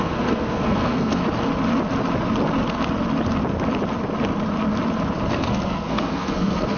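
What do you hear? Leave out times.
Bicycle riding along a dirt forest trail, heard through a bike-mounted action camera: a steady rumble of tyres and wind with scattered clicks and rattles over bumps. It grows slightly louder as the bike picks up speed.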